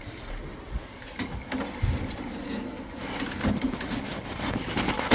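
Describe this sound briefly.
Hands working on the circulating pump head inside an open Worcester Bosch Greenstar boiler while it is being changed.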